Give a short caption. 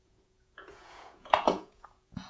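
Keys being pressed on a Commodore CBM-II keyboard: a few scattered clicks.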